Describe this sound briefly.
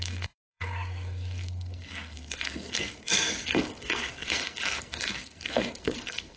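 A spoon stirring a tahini and yogurt salad of chopped cucumber in a bowl, with irregular clinks and scrapes against the bowl.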